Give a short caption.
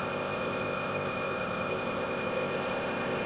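ASUS X543UA laptop's cooling fan running hard, a steady rushing noise with a whine of several steady tones, jet-engine-like.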